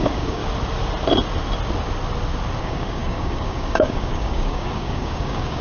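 Mostly quiet, with a faint small tap a little over a second in and one sharp knock about four seconds in, from a knife and a piece of dried pemmican being handled on a wooden log table.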